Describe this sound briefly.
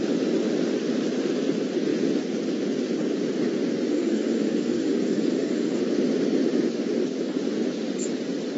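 Steady low hiss of background noise on a video-call audio line, with no speech.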